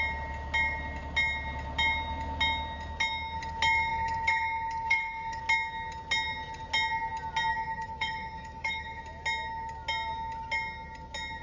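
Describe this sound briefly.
Small diesel locomotive and its coach rolling slowly past along the rail.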